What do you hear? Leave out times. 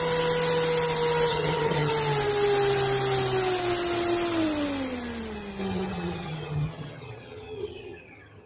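Brushless drone motor spinning a 3D-printed tri-blade toroidal propeller on a thrust test stand.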